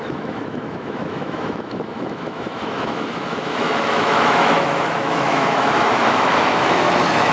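Old Unimog trucks driving past in a convoy, engine and tyre noise growing louder about four seconds in as one passes close.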